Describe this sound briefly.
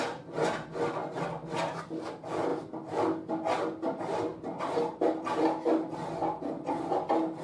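Body-filler cheese grater file rasping over partly cured fiberglass-reinforced body filler, in quick, rhythmic strokes. It is shaving off the excess while the filler is still soft enough to cut, before it hardens too much to sand.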